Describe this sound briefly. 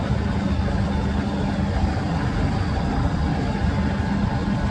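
LS-swapped jet boat's GM V8 engine running steadily at speed with a rush of water from the wake.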